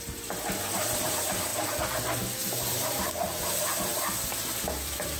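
Chopped onion and ground garlic sizzling in hot oil in a wok, stirred with a wooden spoon: a steady hiss with many small crackles as the onion-and-garlic base (aderezo) browns.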